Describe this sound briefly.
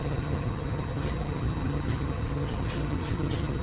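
Dubai Palm monorail car running, heard from inside the cabin: a steady low rumble with a constant hum and a thin high whine.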